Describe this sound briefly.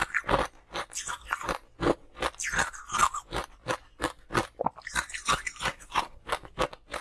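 Ice being bitten and chewed close to the microphone: a dense run of crisp, crackling crunches that comes in bouts of chewing.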